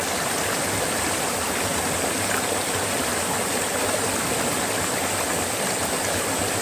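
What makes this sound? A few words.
stream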